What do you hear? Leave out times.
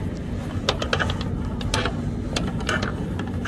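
Customs cable being threaded through the metal eyelets and buckles along a curtainsider trailer's curtain: irregular metallic clicks and rattles of the cable and rings being handled, over a steady low rumble.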